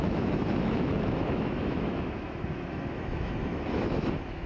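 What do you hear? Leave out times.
Wind rushing hard over the microphone of a camera on a moving vehicle, easing off several times. In those lulls a steady low engine hum comes through.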